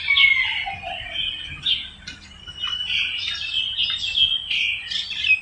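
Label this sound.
birds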